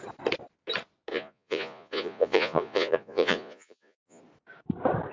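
Fast, uneven run of thuds and taps, about three or four a second, from a person's feet and hands striking a wooden floor during a quick floor exercise. The strikes thin out near the end.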